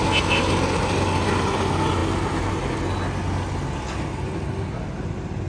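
Street traffic: motor vehicle engines running with a steady low hum, easing off a little past the middle.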